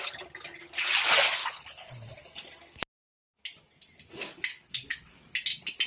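Water poured from a jug splashing into a plastic basin twice, about a second apart, as snail meat is rinsed in it by hand. After a brief break, a scatter of light clicks and taps.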